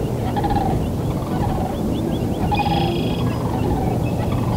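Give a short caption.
Greater prairie chickens calling on a lek.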